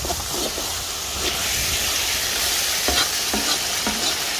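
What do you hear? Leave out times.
Pre-sautéed country chicken pieces frying in hot oil with onion, garlic and ginger, sizzling steadily while being stirred, with scattered scrapes and clicks of the stirring utensil against the pan.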